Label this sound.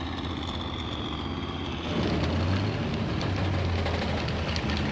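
engine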